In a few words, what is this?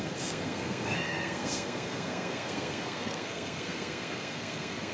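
cat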